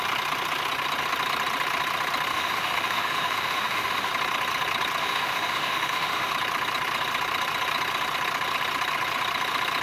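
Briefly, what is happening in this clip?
1996 International 2574 dump truck's 10.3-litre six-cylinder Caterpillar diesel running at idle, with a steady whine over the engine note.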